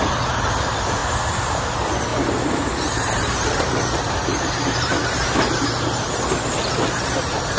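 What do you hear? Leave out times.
A pack of Traxxas Super Slash electric RC short-course trucks racing on a dirt oval, their motors and drivetrains whining at high pitch, rising and falling as the trucks pass.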